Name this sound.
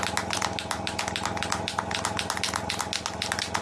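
paint bottle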